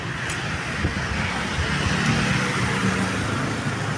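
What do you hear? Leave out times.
Road traffic passing on the street: engines running and a steady rush of traffic noise.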